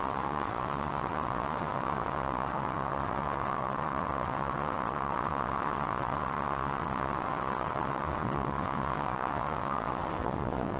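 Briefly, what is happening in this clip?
Iguazú Falls at close range: a loud, steady rush of falling water that stays the same throughout.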